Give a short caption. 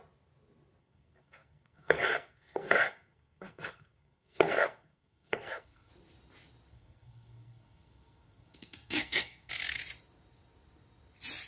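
Kitchen knife cutting fruit and vegetables on a bamboo cutting board: a few scattered cuts.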